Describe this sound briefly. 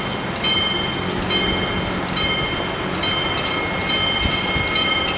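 Level-crossing bells ringing in rapid, even strokes while the crossing is closed.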